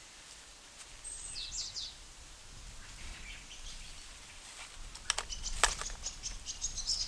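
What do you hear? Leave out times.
Small birds chirping with short high calls, over scattered clicks and rustles of cable bundles being handled.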